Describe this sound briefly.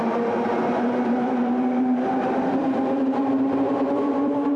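London Underground 1972 Mk 1 stock train running out of sight in the tunnel: a loud rumble with a whine of several tones that rises steadily in pitch as it gathers speed.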